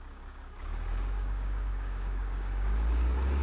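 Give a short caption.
Fiatagri 160-90 DT tractor's six-cylinder turbocharged 8.1-litre Fiat engine working under load, pulling a four-furrow plough.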